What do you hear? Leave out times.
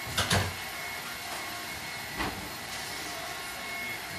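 A few sharp knocks and clunks of things being handled in a kitchen.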